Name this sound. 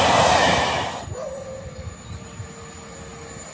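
train horn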